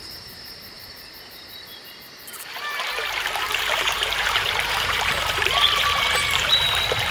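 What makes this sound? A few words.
rain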